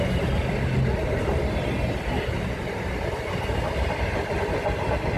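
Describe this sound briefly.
Freight train of container and flat wagons rolling past: a steady rumble of steel wheels running over the rails.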